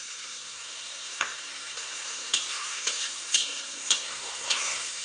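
Squid frying in an aluminium wok with tamarind juice just added, sizzling steadily, while a metal spatula scrapes and knocks against the wok, once about one and a half seconds in and then about twice a second.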